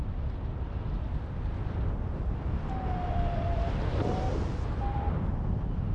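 Airflow buffeting the microphone in flight under a paraglider, a steady rush. A few brief, faint, slightly falling tones come through it near the middle.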